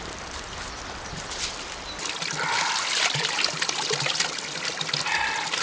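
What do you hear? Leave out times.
Spring water running from a pipe spout in a stone wall and splashing onto wet ground, a steady trickling.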